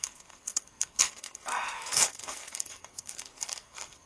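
Foil booster-pack wrapper of a Pokémon trading card pack crinkling and being torn, with scattered small clicks and rustles of handling; the loudest crinkle comes about two seconds in.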